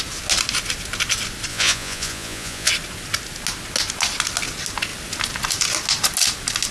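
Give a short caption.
Foil sachet crinkling and tearing as it is peeled open by hand.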